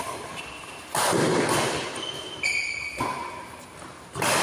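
Badminton rackets hitting the shuttlecock during a fast doubles rally: sharp smacks that ring on in a large hall, a loud one about a second in and another near the end, with lighter hits between.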